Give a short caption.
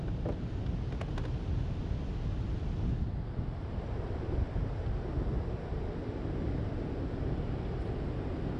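Steady rush of turbulent water churning below a dam's open floodgates, mixed with wind noise on the microphone.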